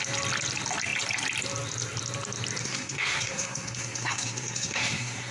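Tamarind water poured from a steel vessel into a hot, simmering kuzhambu in an aluminium kadai, splashing and crackling as it hits the oily curry, then softer bubbling with two short sharp knocks about two and a half and four and a half seconds in.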